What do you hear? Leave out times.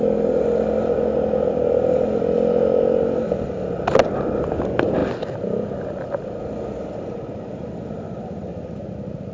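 Motorcycle engines running in slow stop-and-go traffic, the engine note rising and falling with the throttle.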